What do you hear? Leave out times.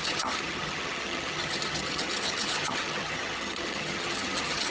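Kitchen knife slicing a red onion on a wooden cutting board: a few irregular taps of the blade hitting the board.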